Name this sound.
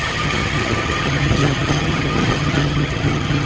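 train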